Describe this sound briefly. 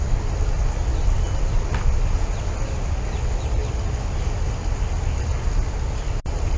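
Steady outdoor background noise with a low rumble.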